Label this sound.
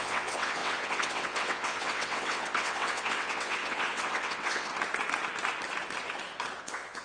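applause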